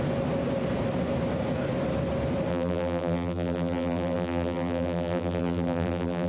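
The fireboat Firefighter's diesel-electric machinery running steadily: a constant drone with a steady hum.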